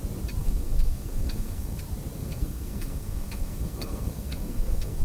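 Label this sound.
wall clock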